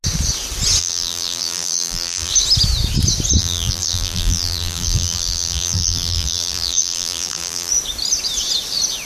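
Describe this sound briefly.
A dense chorus of many small birds chirping and twittering without a break.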